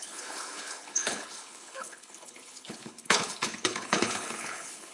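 Water dripping and trickling inside an opened dishwasher, wet from a part-run cycle, as a metal mesh grease filter is handled and lifted out. A few sharp knocks of metal against the racks and tub, the loudest about three seconds in.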